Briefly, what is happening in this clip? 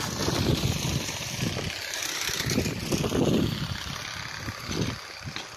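Wind gusting over the microphone outdoors.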